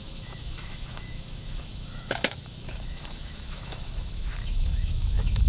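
Outdoor wind rumbling on the microphone, growing stronger toward the end, with a sharp double click about two and a half seconds in.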